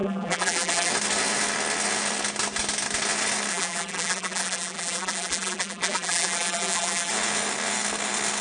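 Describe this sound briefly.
Arc welding on thick steel brackets.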